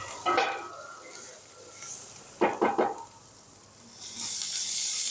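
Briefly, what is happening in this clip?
Metal utensils clattering and ringing against stainless stockpots as a pot of shrimp-head stock is stirred.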